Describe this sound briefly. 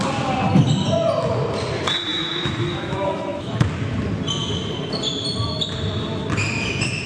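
Basketball game sound in a gym: a ball bouncing repeatedly on a hardwood court, with sneakers squeaking and players' voices calling out on the court.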